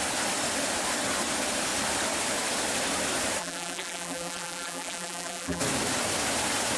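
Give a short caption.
Steady rush of running water.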